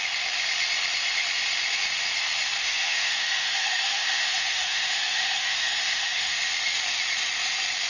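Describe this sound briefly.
Small electric motor driving a plastic gear train in a model crawler tractor, running steadily with a whirring gear noise.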